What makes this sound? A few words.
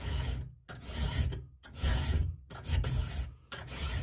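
file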